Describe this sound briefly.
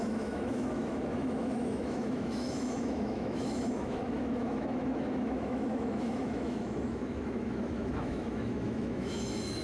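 Seoul Subway Line 2 train heard from inside the car while running: a steady rumble of wheels on rail.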